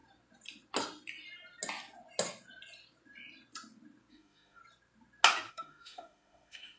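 Spoon and fork clicking and clinking against a plate and bowl while eating, a scattering of short sharp clicks; the loudest comes about five seconds in.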